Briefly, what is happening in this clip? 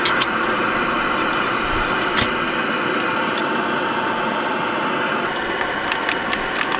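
Gas burner of a small integrated canister stove running with a steady hiss, with a few light clicks and knocks from handling the stove and pot.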